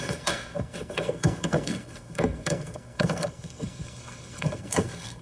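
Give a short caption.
Ratchet and socket working an 8 mm tail-light bolt: a string of irregular metallic clicks and knocks.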